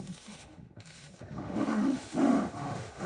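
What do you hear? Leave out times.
A tiger fighting another animal: a rapid series of short, loud roars and snarls.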